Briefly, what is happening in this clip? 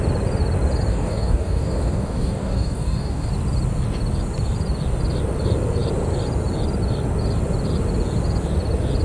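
Distant jet airliner taking off: a steady low rumble from its engines at full power as it rolls and climbs out.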